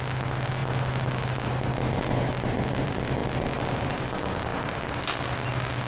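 Rapid small clicks and ticks of fishing tackle (line, swivels and hooks) being handled by hand, with one sharper click about four and a half seconds in, over a steady low hum.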